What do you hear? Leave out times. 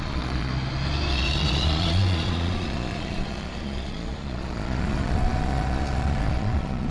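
International single-axle dump truck's diesel engine driving past, its pitch climbing in steps as it pulls away through the gears.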